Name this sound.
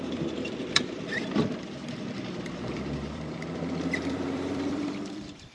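outboard motor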